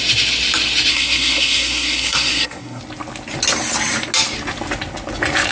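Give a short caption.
Wooden spoon stirring vegetable curry in a nonstick frying pan, with scattered clicks and scrapes of the spoon against the pan over a simmer.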